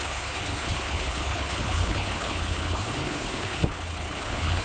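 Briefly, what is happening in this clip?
A 1963 Corvette's 327 small-block V8 runs freshly fired.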